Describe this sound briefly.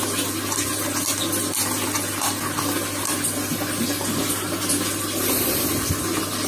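Hands handling a cut plastic bottle and a wire.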